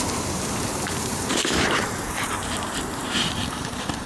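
Steak sizzling on the grate of a small steel Firebox stove over hot coals, with faint crackles. About one and a half seconds in there is a loud scuffing rush of noise lasting about half a second.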